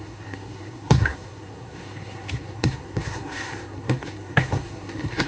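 Wooden spatula stirring greens and pork in hot curry broth in a pan: wet squelching and sloshing, with irregular knocks of the spatula against the pan, the sharpest about a second in.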